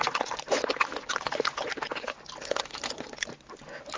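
Close-miked ASMR eating of saucy seafood boil: chewing and mouth sounds in a quick, irregular run of wet clicks.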